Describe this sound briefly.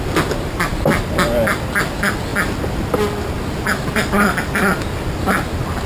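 Domestic ducks quacking repeatedly in short calls.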